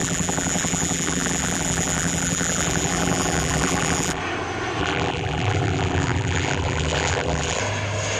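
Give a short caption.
RCAF CH-147F Chinook tandem-rotor helicopter running on the ground with both rotors turning, its turboshaft engines and rotor blades making a loud, dense noise.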